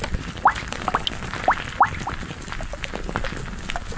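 Pills being popped out of a plastic blister pack: short rising squeaks as the blisters are pressed, two strong ones and several fainter ones, among small crinkling clicks.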